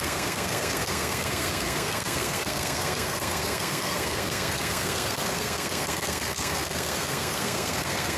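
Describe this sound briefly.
Heavy rain falling steadily: a dense, even hiss of rain on the ground and roofs, with scattered individual drop hits.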